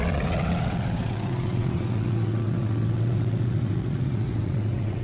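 Piston engine of a Cessna 170 with a 180-horsepower conversion, droning steadily at low approach power as the plane flies away to land, slowly fading.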